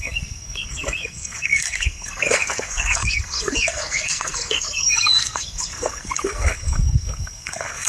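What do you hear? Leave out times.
Outdoor ambience of birds chirping and singing.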